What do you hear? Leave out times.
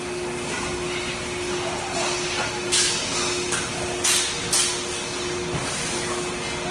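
Automated packaging line for baby wipe lids running, with a steady machine hum.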